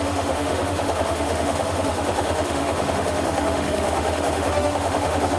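Singer Promise electric sewing machine stitching steadily at speed, sewing a dense satin stitch with a fast, even run of needle strokes. It stops near the end.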